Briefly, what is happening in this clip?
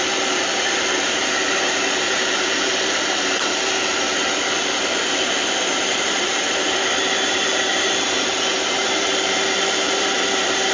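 Vax OnePWR cordless carpet cleaner's suction motor running steadily with a constant whine while extracting liquid from carpet.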